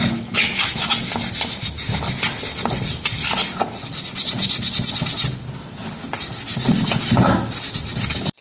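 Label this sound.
scrubbing brush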